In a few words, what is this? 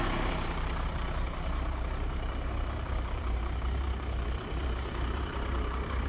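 diesel engine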